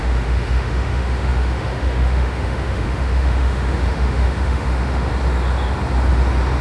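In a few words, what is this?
rumble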